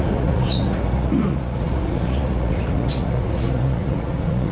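Steady low mechanical hum of a motor running, with a few short high-pitched sounds on top.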